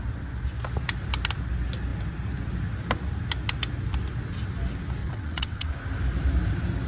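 Scattered light clicks and taps of a ratchet with socket extension and a hand tool working screws in a car engine bay, about ten in all, over a low rumble.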